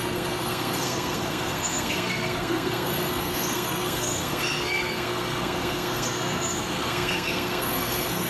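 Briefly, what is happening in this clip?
Factory machinery running beside a vertical sachet-packing machine.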